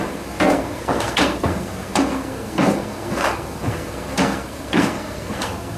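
Footfalls of a person stepping up and down on a plastic aerobic step, in a steady beat of about two knocks a second, during a timed fitness step test.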